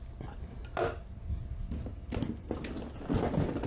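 Large cardboard set box being handled and turned over on a desk: a sharp knock about a second in, then a cluster of bumps and rubs near the end.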